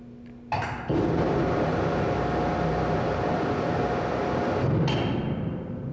Sound effects > Other mechanisms, engines, machines
22 Ton Bridge Crane (up down horn and move)
I was alone at my place of work after everyone left, and decided to get some folly of the new 22 ton bridge crane they installed.
big, crane, echo, electric, equipment, factory, hoist, horn, industrial, machine, mechanical, metal, moveing, movement, rattle, tools